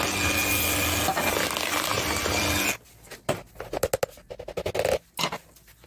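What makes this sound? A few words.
sprinkles pouring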